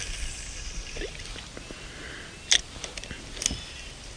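A cast on a spinning rod and reel: a fading hiss of line paying off the spool, then one sharp click from the reel a little under three seconds in, with a few faint clicks after it.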